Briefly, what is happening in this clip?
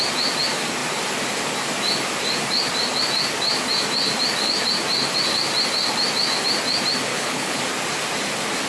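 Outdoor forest ambience.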